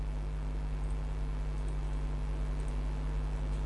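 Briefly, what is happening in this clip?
Steady, loud low electrical hum with a buzzy overtone, unchanging throughout.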